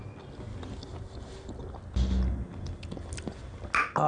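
A person quietly chewing a bite of spiced chicken leg, with faint mouth clicks and a soft low thud about two seconds in. Near the end comes a short, loud appreciative voiced exclamation.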